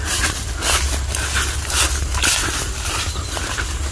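Footsteps through tall grass, with the blades brushing and rustling in soft, irregular swishes.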